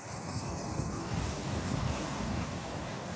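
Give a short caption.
Ocean waves breaking and washing in, with wind buffeting the microphone.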